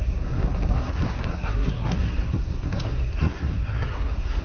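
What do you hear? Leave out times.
Wind rushing over the microphone of a camera mounted on a mountain bike riding a dirt singletrack, with a steady low rumble and scattered clicks and rattles as the bike runs over bumps.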